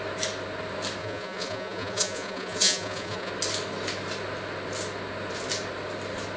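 A small knife cuts pieces off a vegetable held in the hand over a metal colander, giving about eight short, irregular clicks and snicks, over a steady low hum.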